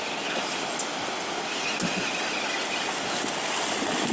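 Steady rush of river water, with one sharp click about two seconds in. Near the end, a hooked coho salmon splashes at the surface beside the raft.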